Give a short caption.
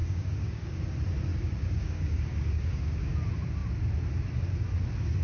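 GEA-class diesel-electric locomotive approaching from far off, a steady low rumble.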